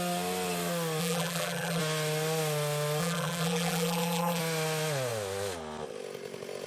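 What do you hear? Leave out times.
Two-stroke gas chainsaw sawing into a tree.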